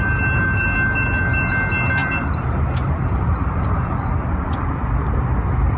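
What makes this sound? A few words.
crossing bell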